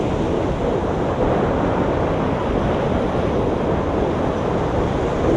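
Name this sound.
wind and surf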